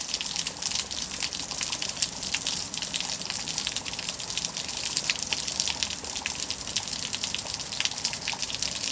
koeln, eaves gutter - Köln, eaves gutter
Heavy rain, damaged eaves gutter.
recorded july 3rd, 2008.
project: "hasenbrot - a private sound diary"